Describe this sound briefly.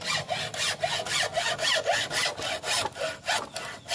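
Hand saw cutting through bamboo in steady, even back-and-forth strokes.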